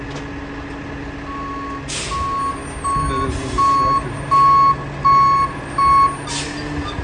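Rear-loading garbage truck idling, then its backup alarm beeping about seven times as it reverses. Two short hisses of air from the truck's air brakes come about two seconds in and again as the beeping stops.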